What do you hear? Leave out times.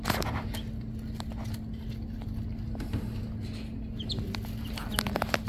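Young domestic chicks peeping in many short, high cheeps, with scattered sharp clicks and rustles as they peck at a plastic feeder and scratch in hay, over a steady low hum.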